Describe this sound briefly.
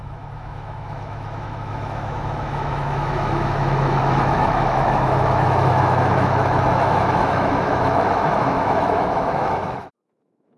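SU42 diesel-electric locomotive hauling a passenger train past at close range: a steady engine hum that grows louder as it approaches.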